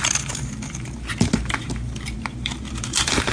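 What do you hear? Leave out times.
A knife blade carving and shaving a dry bar of soap: irregular crisp crunches and crackles as flakes and powder break away, with a few longer scraping cuts.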